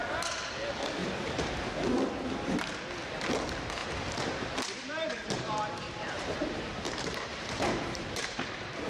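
Inline hockey in play: sticks and the puck clack and knock again and again, with players and spectators shouting over it.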